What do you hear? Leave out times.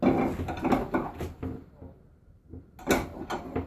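Kitchen handling sounds: irregular knocks and short clatters of utensils and cookware being picked up and set down.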